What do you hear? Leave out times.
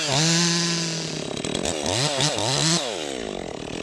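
Chainsaw revving up and down again and again, its pitch rising and falling.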